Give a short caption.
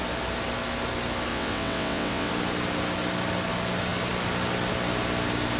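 Steady hiss with a constant low electrical hum and its overtones: background noise of an old recording, with no programme sound on it.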